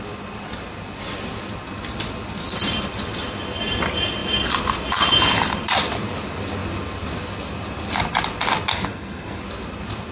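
Light plastic clicks and rattles of small bottle caps being handled and twisted together, scattered through, with the sharpest two clicks a little past the middle.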